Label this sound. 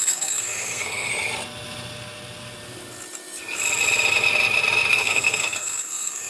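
woodworking tool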